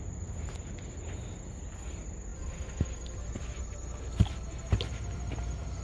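Footsteps on a weathered wooden boardwalk path, a few sharp thumps on the boards in the second half, over a steady high trill of insects.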